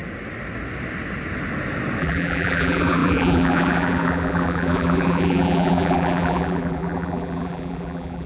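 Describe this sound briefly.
Road traffic passing close by.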